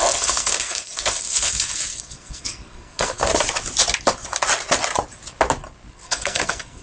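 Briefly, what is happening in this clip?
Trading cards and their packaging handled on a desk: scattered clicks and taps as cards and a box are picked up and set down.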